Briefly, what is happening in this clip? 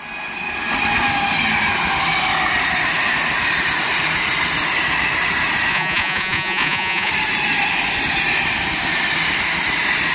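MEMU passenger train passing at speed on the adjacent track.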